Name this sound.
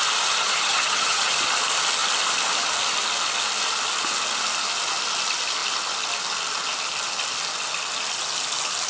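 frying food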